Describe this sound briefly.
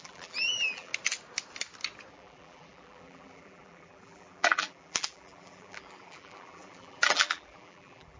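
Pliers and a screwdriver prying apart a CRT television's copper-wound deflection yoke. Irregular sharp clicks and snaps come from the plastic and metal parts as they are levered and pulled apart.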